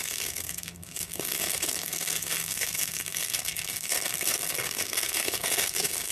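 Packaging crinkling and rustling as a small item is unwrapped by hand, with irregular sharp crackles and a brief lull a little over half a second in.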